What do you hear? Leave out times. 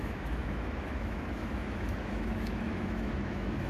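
Steady city road traffic from a busy multi-lane road and overpass.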